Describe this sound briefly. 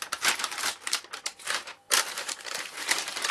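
Plastic foil snack bag crinkling as it is picked up, turned over and set back down.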